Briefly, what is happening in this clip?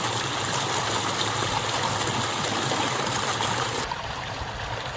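Flowing water rushing steadily, as in a stream or channel.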